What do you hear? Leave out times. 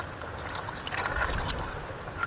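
Gold pan being worked in shallow river water: irregular sloshing and splashing as the sample is swirled and dipped, with a few sharp clicks.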